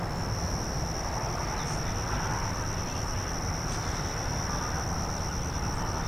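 Insects trilling in one continuous high-pitched drone, faint, over low background hiss; it cuts off abruptly at the end.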